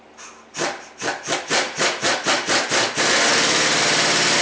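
Impact wrench running down the top nut on a strut shaft: a quick series of short bursts, about five a second, then a continuous loud hammering rattle from about three seconds in as the nut tightens.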